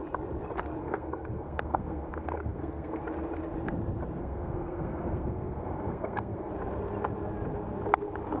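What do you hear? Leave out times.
Riding noise from a camera mounted on a bicycle on a paved path: a steady rumble of tyres and wind buffeting the microphone, with scattered sharp clicks and rattles from the bike and mount over bumps.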